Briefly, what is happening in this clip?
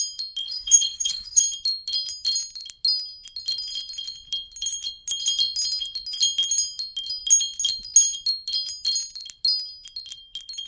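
Wind chimes tinkling.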